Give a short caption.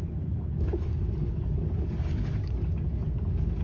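Boeing 787-10 cabin noise while taxiing after landing.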